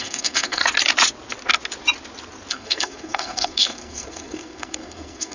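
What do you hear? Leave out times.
Paper being handled and marked: a permanent marker scratching across a paper sheet beside a steel ruler, with paper rustling and creasing.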